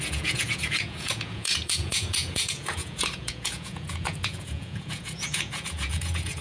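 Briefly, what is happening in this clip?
Hands working on a disassembled motorcycle front disc-brake caliper and its parts.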